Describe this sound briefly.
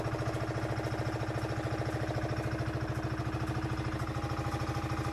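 Bangka (outrigger boat) engine running steadily under way, a loud, fast, even throb.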